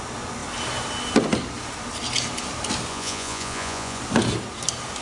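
Jump-starter pack's jumper clamp being handled and clipped onto a battery connection: two sharp clicks, about a second in and again near the end, over a steady low hum. A brief high tone sounds just before the first click.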